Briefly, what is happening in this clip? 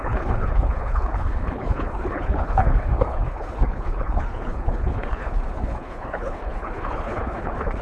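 Water splashing and sloshing around a sea kayak as it is paddled, with wind rumbling on the microphone.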